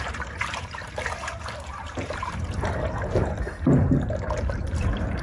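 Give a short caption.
A thin stream of running water pours into a basin while hands swish and rub okra and leafy greens in the water.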